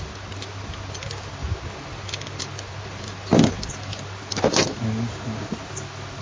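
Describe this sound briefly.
Metal hand tools being handled and set down on a plywood workbench: a few sharp clicks and knocks.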